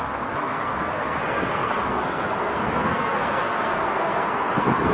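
Steady hiss of road traffic, with wind gusting on the microphone near the end.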